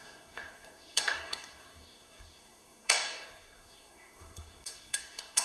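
A 6 mm steel Allen key clinking and tapping as it is fitted into the hex-socket bolts of a motorcycle handlebar clamp: a series of short, sharp metal clinks at uneven gaps, the loudest about two and a half seconds in.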